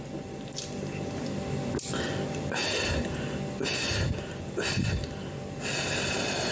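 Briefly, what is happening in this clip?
A person slurping and chewing instant noodles: a string of short wet slurps and mouth sounds.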